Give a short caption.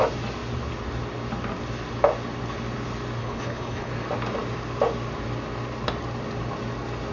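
Diced chicken and vegetables sizzling steadily in a pot on the stove, with a spoon stirring.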